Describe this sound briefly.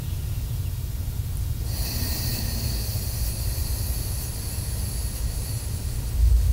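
Slow, faint breathing through one nostril at a time during alternate nostril breathing (nadi shodhana).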